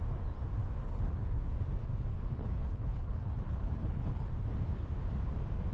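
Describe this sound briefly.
Car driving along a road: a steady low rumble of tyre, road and wind noise picked up by a car-mounted action camera.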